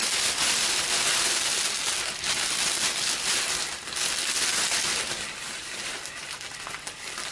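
Clear plastic bag crinkling and rustling as it is handled and pulled off a folded tarpaulin; the rustling eases off about five and a half seconds in.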